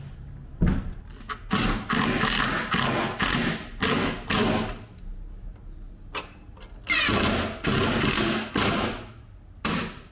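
Cordless drill driving screws through a toilet flange's metal ring into a wooden pedestal, in many short bursts. The bursts come in two groups with a pause about halfway.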